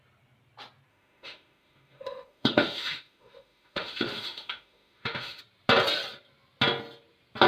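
Steel bowl and a metal utensil scraping and clinking against an aluminium karahi as shredded chicken is tipped in: a few light clicks, then loud scrapes about once a second, some with a short metallic ring.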